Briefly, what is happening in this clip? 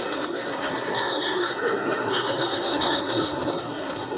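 Metal spoon scraping and rubbing across the bottom of a frying pan, a continuous rasping.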